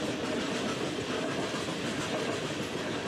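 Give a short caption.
Loaded coal gondolas of a freight train rolling past steadily, wheels clacking on the rails.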